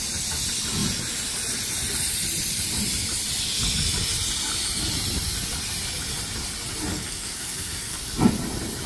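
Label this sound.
steam train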